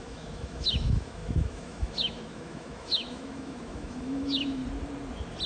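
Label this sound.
birds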